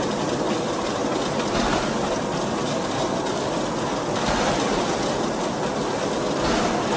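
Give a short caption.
D53K CNC radial-axial ring rolling mill running as it rolls a red-hot metal ring: a loud, steady mechanical rumble with a constant hum and a few scattered knocks.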